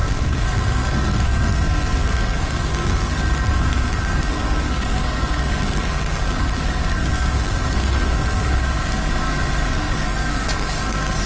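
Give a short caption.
Steady background hum and hiss from the recording setup, made up of several constant hum tones over a low rumble.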